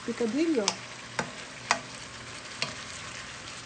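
Picadillo of ground beef and potatoes sizzling in a pan as it is stirred, with a utensil knocking sharply against the pan three times.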